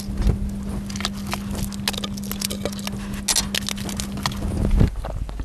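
Scattered light taps, clicks and knocks of small tools and parts being picked up and set down on a wooden workbench, over a faint steady hum that stops about four and a half seconds in.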